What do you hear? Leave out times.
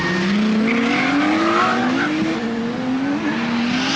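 Drift car's engine revving hard, its pitch rising and falling constantly as it is held sideways through a tandem run, with tyres squealing, heard from inside the cockpit.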